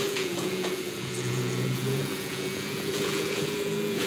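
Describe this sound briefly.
A demolition excavator's diesel engine running steadily under load while it tears at a wood-frame building.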